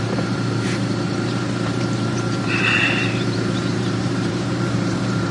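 Steady low mechanical hum, like an engine or motor running at an even idle, with a brief high sound about three seconds in.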